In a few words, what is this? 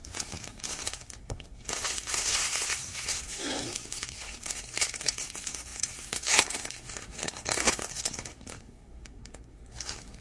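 foil wrapper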